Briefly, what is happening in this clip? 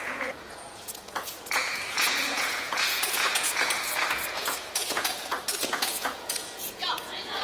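Table tennis rallies: the celluloid ball clicking off the players' paddles and bouncing on the table in quick exchanges, several points played one after another.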